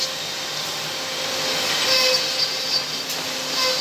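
Taiwanese three-head CNC mortising machine (DOM-3) running, its spindles cutting mortises in curved wooden chair parts: a steady mechanical noise carrying a faint steady tone, swelling with a brighter cutting whine twice.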